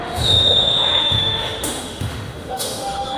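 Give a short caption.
Volleyball being struck and bouncing on a wooden gym floor during a rally: sharp smacks echoing in a large hall.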